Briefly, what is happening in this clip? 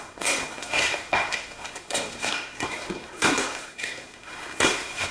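Foil trading-card pack wrappers crinkling and tearing.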